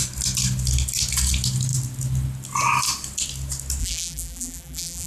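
Small irregular clicks and scrapes of a plastic anti-short bushing being worked by hand into the cut end of armored MC cable, the metal armor ticking against it, over a low steady hum.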